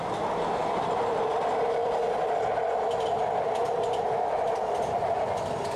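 Four-car MARTA electric rapid-transit train running past on an elevated track, giving a steady, loud running noise. Faint rapid clicking from the wheels, like clickety-clack over rail joints, comes in during the second half.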